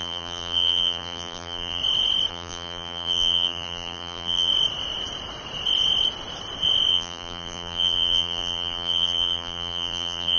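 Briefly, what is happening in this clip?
Crickets chirping.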